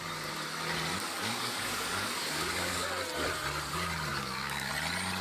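An off-road buggy's engine running hard over a steady rush of noise, its pitch rising and falling as it revs.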